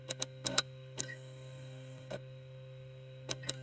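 A series of sharp clicks, about eight, several in quick pairs, over a faint steady hum.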